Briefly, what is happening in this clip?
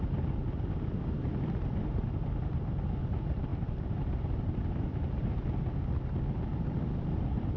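Helicopter running steadily: a constant, even rotor and engine noise, heaviest in the low end, with no change in pitch or level.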